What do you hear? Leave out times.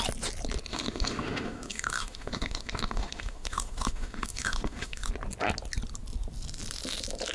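Close-miked chewing of soft chocolate crepe cake, with wet mouth sounds and many sharp little clicks and smacks.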